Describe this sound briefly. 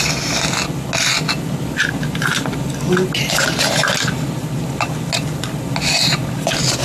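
Small whisk and plastic measuring spoon tapping and scraping against a ceramic mixing bowl and a metal baking powder can while dry cornbread ingredients are whisked and measured. Irregular clicks and scrapes.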